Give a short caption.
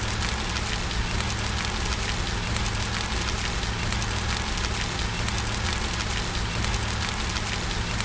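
Steady rain falling: a dense, even hiss with a low rumble underneath.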